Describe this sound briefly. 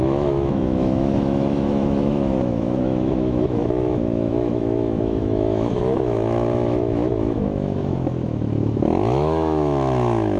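Mini motocross bike engine revving hard and falling back again and again as it is ridden around a dirt track.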